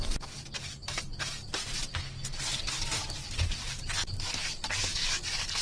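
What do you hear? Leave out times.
Hands working wet mud plaster onto a wall: irregular short wet slaps and smearing, rubbing strokes.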